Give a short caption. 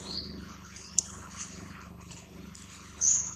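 A few faint, short high-pitched animal calls.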